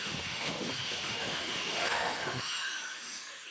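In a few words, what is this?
angle grinder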